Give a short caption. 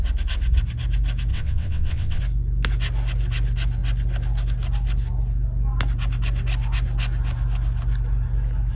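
Bottle opener scraping the latex coating off a paper scratch-off lottery ticket in quick back-and-forth strokes, in runs with a few short pauses, over a steady low hum.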